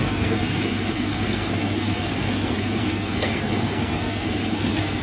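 Chicken frying in a large wok of bubbling oil over a gas wok burner: the burner's steady low roar under the sizzle of the oil, with the ladle knocking against the wok once, a little past the middle.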